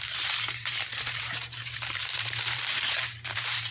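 Clear plastic packaging crinkling as small bags of diamond painting drills are picked up and moved over a canvas in its plastic sleeve, in irregular rustles.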